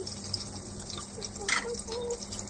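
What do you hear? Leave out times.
Whole fish frying in hot oil in a wok.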